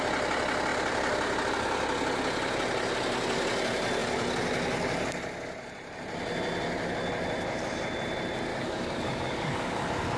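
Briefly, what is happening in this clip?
Cummins NHC 250 14-litre diesel engine of an M923 5-ton military truck starting.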